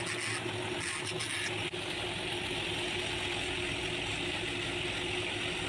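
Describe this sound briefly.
Handheld pen-style rotary tool running steadily with a constant whine, its bit grinding into a small wooden piece.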